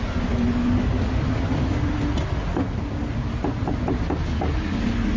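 Cleaver chopping meat on a wooden block: one strike about two and a half seconds in, then a quick run of five strikes, over a steady background of street noise.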